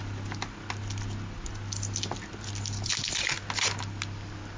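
Fingernails scratching and picking at the tape and stickers wrapped around an old mains plug: small crinkling, tearing and clicking sounds, busiest about two and a half to three and a half seconds in.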